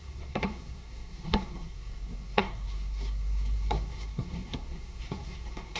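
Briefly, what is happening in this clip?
Hands working a lump of wax-based plastiline modelling clay on a tabletop: about a dozen light, irregular clicks and taps from fingers and clay against the table, with soft rubbing.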